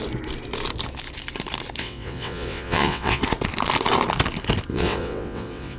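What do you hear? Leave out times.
A trading-card pack wrapper crinkling and tearing as it is ripped open by hand.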